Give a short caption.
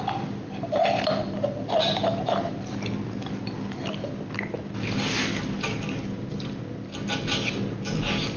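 Mayonnaise squirted from a plastic squeeze bottle.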